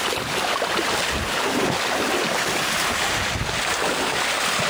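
Shallow stream water rushing over rocks, loud and close to the microphone, with a few low bumps of wind on the microphone.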